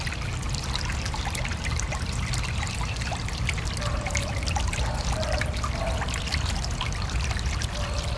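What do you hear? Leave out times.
Bubbler jet in a stone fountain bowl, water welling up and splashing back onto the surface of the basin in a steady trickling splash.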